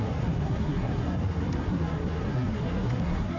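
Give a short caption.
Steady road noise of a car driving, heard from inside the cabin.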